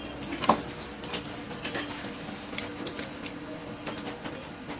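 Scattered small clicks and taps from handling a phone circuit board and test leads on a repair bench, over a faint steady hum.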